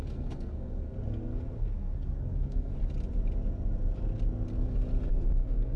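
Steady low rumble of a car being driven, engine and road noise heard from inside the cabin, getting a little louder in the second half.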